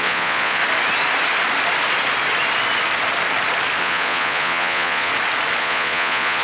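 Audience applauding steadily, a full round of applause.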